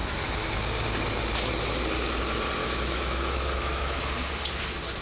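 An engine idling: a steady, deep, unbroken rumble.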